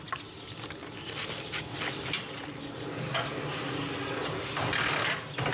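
Honda TMX 125 Alpha's single-cylinder four-stroke engine being started without its key, with the kill-switch wire disconnected so it will run: a few clicks and knocks, then the engine catching and running, with two louder bursts near the end.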